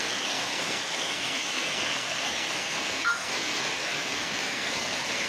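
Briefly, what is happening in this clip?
Heavy rain and hailstones falling, a steady dense hiss.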